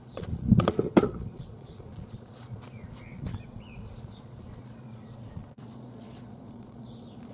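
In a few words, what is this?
charcoal briquettes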